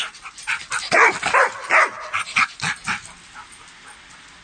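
A dog barking and yipping in a quick string of short calls, about half a dozen in the first three and a half seconds, then quieter.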